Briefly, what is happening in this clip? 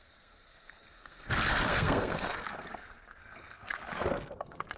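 Seawater surging over a camera held in the surf.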